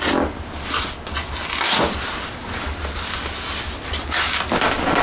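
Fabric rustling and a series of short scratchy noises as a cold-therapy knee pad and its compression strap are wrapped and pressed down around a knee, the loudest about one and a half seconds in and a cluster near the end.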